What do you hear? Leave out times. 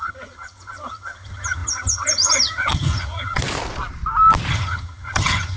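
Geese honking over and over in short repeated calls.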